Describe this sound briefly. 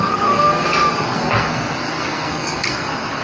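Steel press adapters and a wheel hub being handled on a hydraulic press: a few sharp metal clinks and knocks.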